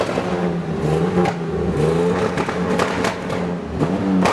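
Engine of an off-road rally vehicle running, its pitch wandering up and down slightly as it is blipped.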